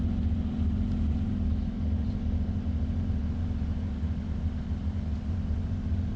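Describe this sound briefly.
Parked P865 light rail car, powered up with its pantograph raised, giving off a steady low hum and rumble from its onboard equipment that does not change.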